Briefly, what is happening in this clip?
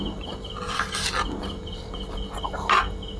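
Kitchen knife cutting cabbage and carrots on a wooden cutting board: scattered, irregular sharp knocks and scrapes, over a steady hum and a faint, rapidly repeating chirp.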